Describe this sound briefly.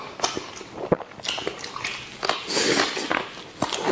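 Close-miked wet chewing, lip smacking and slurping as a man bites and eats sauce-covered braised meat.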